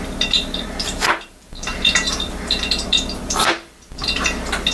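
Chef's knife chopping a carrot on a plastic cutting board: two sharp knocks, about a second in and again near four seconds in, over faint crackling of oil heating in a pan.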